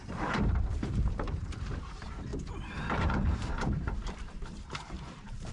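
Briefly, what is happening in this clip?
Footsteps and rustling brush on a rocky portage trail under someone carrying a canoe overhead.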